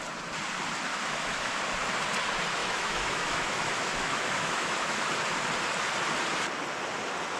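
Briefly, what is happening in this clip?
Steady rushing of a shallow, rocky river flowing over stones.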